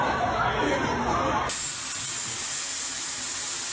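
A hot-air hair styler blowing: a steady hiss of air with a faint high whine, cutting in suddenly a little under two seconds in. Before it, voices and chatter echo in a large store.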